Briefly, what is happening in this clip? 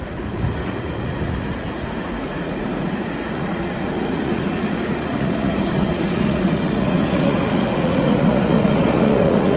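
London Underground Central Line 1992 tube stock train running in along the platform, growing louder as it nears.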